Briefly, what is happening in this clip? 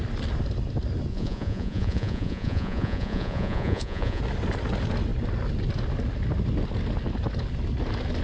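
Wind buffeting the microphone of a camera carried on a mountain bike descending fast, with tyre noise and rapid rattling clicks from the bike over rough trail.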